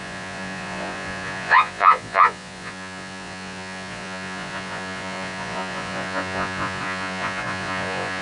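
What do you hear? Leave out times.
Pit bull barking in short runs of two or three sharp barks, six runs spread over the first two-thirds, over a steady low hum.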